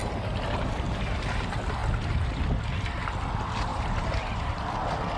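Wind buffeting the microphone, a steady low rumble, over small waves washing against shoreline rocks.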